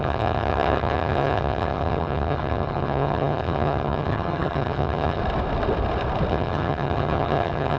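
A car's engine running steadily under load as it ploughs through deep floodwater, with a constant rushing wash of water against the body and windshield, heard from inside the cabin.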